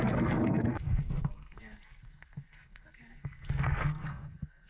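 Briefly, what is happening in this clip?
Water sloshing and splashing around a camera at the surface.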